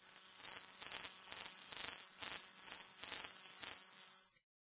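Crickets chirping: a high, steady trill that swells and fades about twice a second, then cuts off suddenly near the end.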